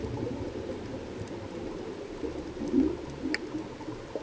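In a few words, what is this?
scuba bubbles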